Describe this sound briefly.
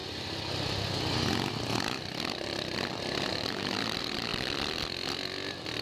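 BSA C15 250 single-cylinder four-stroke engine running hard under load on a scrambles course, heard on board. Its revs rise and fall repeatedly as it accelerates and backs off.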